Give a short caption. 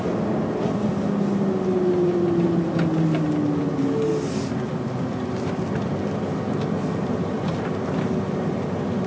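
MAN TGA XXL 480 lorry's straight-six diesel heard from inside the cab while driving. The engine note drops as the truck slows, runs low and steady.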